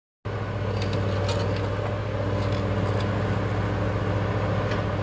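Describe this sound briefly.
Six-cylinder diesel engine of a Case 9030B excavator running steadily.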